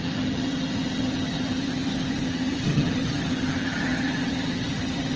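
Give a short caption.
Steady low mechanical hum.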